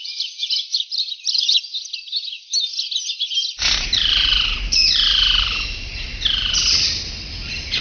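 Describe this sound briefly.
Dense chorus of many small birds chirping and twittering rapidly at a high pitch.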